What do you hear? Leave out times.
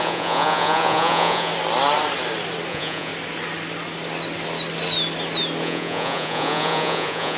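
A small engine revving up and down again and again, over a steady low hum.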